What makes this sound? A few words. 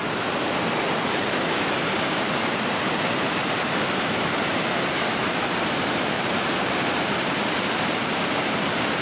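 rushing water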